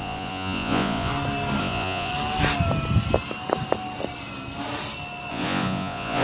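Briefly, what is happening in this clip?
Blade 130 X electric micro RC helicopter in flight: a steady high whine from its motors and rotors that wavers up and down in pitch as it manoeuvres.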